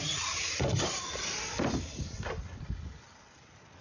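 Electric RC monster truck driving on pavement: a rushing noise of tyres and drivetrain, with two sharp thumps about a second apart and a smaller one after, dying away about three seconds in.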